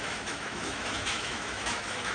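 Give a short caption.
Small clicks and rattles of an RC servo's plastic parts being handled and taken apart by hand, scattered irregularly over a steady hiss.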